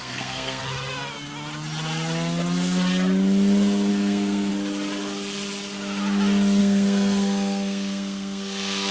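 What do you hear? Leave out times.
OMPHOBBY M2 Explore RC helicopter spooling up.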